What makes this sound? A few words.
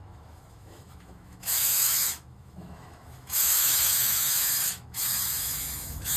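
spray foam gun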